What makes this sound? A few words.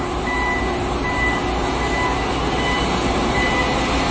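reversing alarm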